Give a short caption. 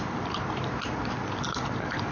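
A person quietly chewing a mouthful of cake, with soft, irregular wet clicks of the mouth.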